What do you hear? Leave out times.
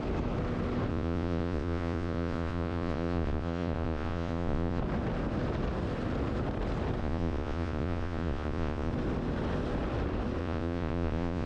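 Speedboat running at speed over open sea: a steady engine drone mixed with wind on the microphone and the rush of spray off the hull.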